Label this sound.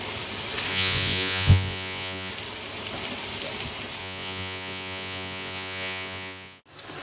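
frying food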